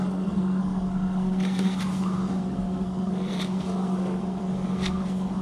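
A small 3 mm number 11 veiner gouge cutting short, crisp strokes into wood, a few faint scrapes spread through, over a steady low hum.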